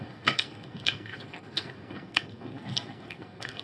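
Close-up eating with the hands: wet chewing and lip smacks, a short click a little under twice a second, with fingers working rice and curry on steel plates.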